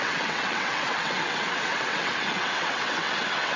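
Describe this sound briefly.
ChS4 electric locomotive hauling a passenger train.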